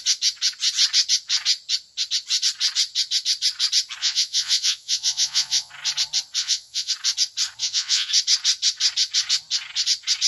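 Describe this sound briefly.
A dense, steady chorus of rapid ticking calls from small animals in the grassland, with a few faint bird calls over it.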